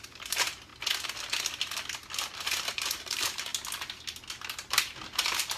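Clear plastic bag of mini sweet peppers crinkling and rustling as it is handled with both hands, in irregular crackly bursts.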